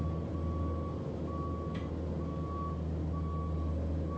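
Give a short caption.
Bobcat skid steer's diesel engine running steadily while it moves and stacks hay bales.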